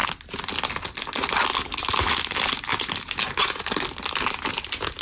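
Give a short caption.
A cardboard trading-card blaster box is torn open and plastic card-pack wrappers are ripped and crinkled by hand. The crackling and tearing comes in spells.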